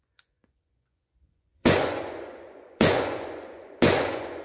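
Three shots from a 5.56 AR-15 pistol, about a second apart, each followed by a long echo dying away. The first comes nearly two seconds in.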